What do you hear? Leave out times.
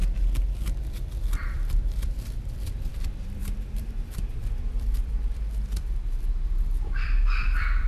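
Pet shop room ambience: a steady low hum with scattered clicks and rustles as a kitten scrambles on artificial turf.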